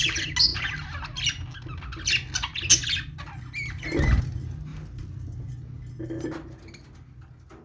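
A courting pair of budgerigars chattering in rapid chirps for about three seconds, then a brief flutter of wings just after four seconds in as one mounts the other; fainter sounds then die away.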